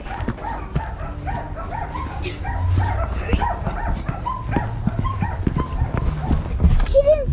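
Dogs barking in a rapid, steady run of about three barks a second, over scattered knocks and thuds.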